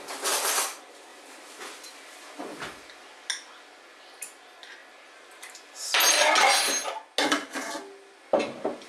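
Kitchenware being handled: a spoon, a cup and metal containers clink and knock, with a longer clatter about six seconds in.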